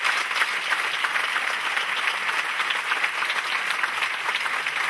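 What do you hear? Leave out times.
Audience applauding: a long, sustained round of clapping that starts all at once.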